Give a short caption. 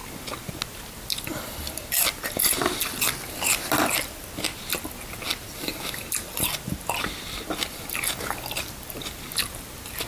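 Close-miked chewing of crisp raw celery dipped in creamy dip: a string of sharp, wet crunches.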